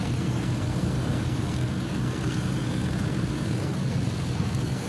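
Vintage warbird piston aircraft engines idling on the ground, a steady low drone with no change in pitch.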